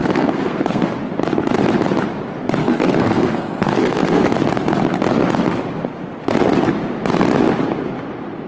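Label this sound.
fireworks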